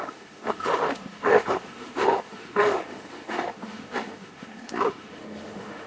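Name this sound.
animal call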